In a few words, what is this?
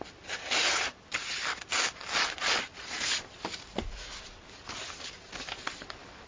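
sandpaper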